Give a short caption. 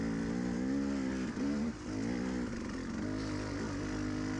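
Dirt bike engine being ridden, revving up and falling back over and over as the throttle is opened and closed.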